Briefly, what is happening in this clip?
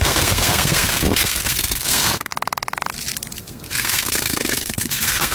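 Plastic tarp crinkling and crackling under boots as it is trodden and shuffled over dry leaf litter, with dense sharp crackles throughout.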